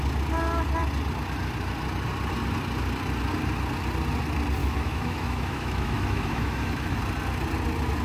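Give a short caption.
Diesel engines of tracked excavators and a dump truck running steadily, an even low drone.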